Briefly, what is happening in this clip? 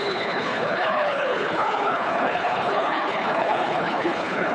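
Loud, steady din of a crowded wrestling tournament hall: many voices of spectators and coaches talking and shouting over each other, with brief high-pitched tones now and then.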